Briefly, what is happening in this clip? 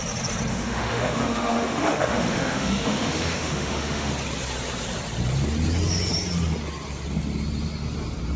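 Nissan Patrol Y61's 3.0 turbo-diesel engine pulling under load through deep mud, with tyres spinning and churning the mud.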